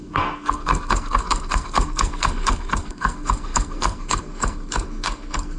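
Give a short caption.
Kitchen knife chopping garlic on a cutting board: a couple of heavy knocks.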